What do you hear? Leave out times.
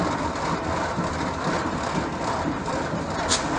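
Antique Hart-Parr tractor engine running steadily at low speed.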